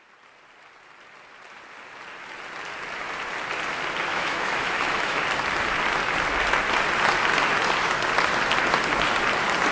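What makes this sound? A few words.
applause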